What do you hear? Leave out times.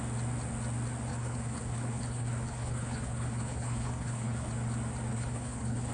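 Steady low hum with a high hiss above it, running unchanged throughout.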